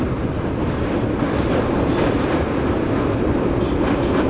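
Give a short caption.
A diesel-hauled train of passenger coaches crossing a steel truss bridge: a steady rolling rumble of wheels on the bridge with repeated clacks over the rail joints.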